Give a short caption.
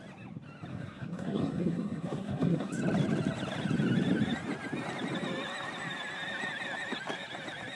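Power Wheels John Deere Gator ride-on toy driving over dirt, its electric motors and gearbox giving a steady wavering whine.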